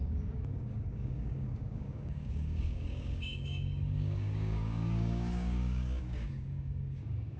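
Car engine running, rising steadily in pitch as it accelerates from about two and a half seconds in, then dropping back near the end. A short high-pitched tone sounds briefly about three and a half seconds in.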